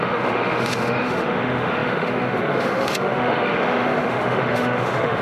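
Three Aérospatiale Gazelle helicopters flying over in formation, each with a single Turbomeca Astazou turbine engine: a steady rush of turbine and rotor noise with a low hum running under it.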